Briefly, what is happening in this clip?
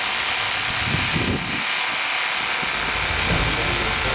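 Bosch 11255VSR rotary hammer running steadily in hammer mode, pounding an 8-foot copper ground rod down into the soil.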